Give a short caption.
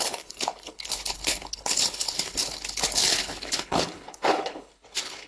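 Cosmetics packaging crinkling and tearing as a product box is unwrapped by hand.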